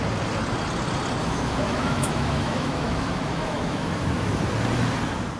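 Town-street traffic: a pickup truck and cars running at low speed, a steady engine rumble, with a brief high click about two seconds in.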